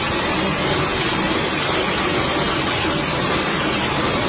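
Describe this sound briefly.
Belt- and chain-driven bamboo strip-processing machine running steadily, making an even, continuous mechanical noise.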